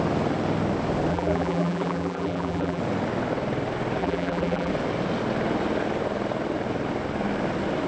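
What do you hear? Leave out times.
Helicopter flying past.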